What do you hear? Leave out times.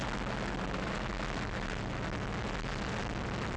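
Monster truck engine running loud and steady while the truck is driven, heard from inside the cab.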